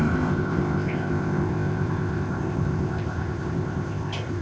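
Countertop air fryer running mid-cook: a steady fan hum with a constant tone. A faint click near the end.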